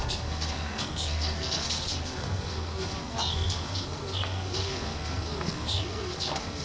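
Birds chirping in short, scattered calls, with low cooing in the second half, over a steady low hum.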